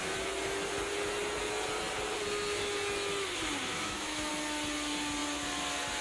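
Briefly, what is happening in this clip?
Honda CBR650R's inline-four engine revving hard on a roller dyno, its pitch climbing steadily through the rev range during a power run.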